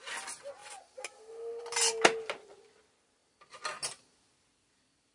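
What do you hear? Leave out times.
Metal scrap parts and tools clattering and knocking on a workbench as pieces of sheet aluminium are picked up and set down on a kitchen scale.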